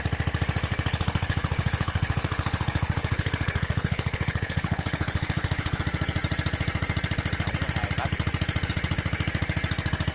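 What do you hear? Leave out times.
Kohler 4 single-cylinder air-cooled engine running steadily with a fast, even exhaust beat, driving a water pump for irrigating a rice field.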